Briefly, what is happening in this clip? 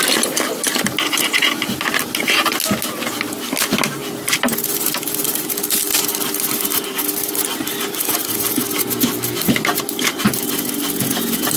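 Metal CVT parts clinking and clattering against each other in a basin of cleaning fluid as they are handled. Later comes a softer scratchy sound of a toothbrush scrubbing the finned variator face, with occasional clicks.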